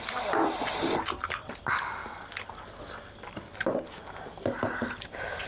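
Close-up eating and drinking sounds: slurping and sipping from cups in the first couple of seconds, then wet mouth smacks and small clicks.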